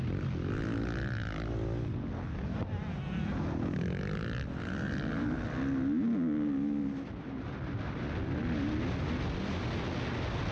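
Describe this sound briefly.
Motocross bike engine heard from on board, revving hard and shifting, its pitch climbing and dropping again and again through corners and straights.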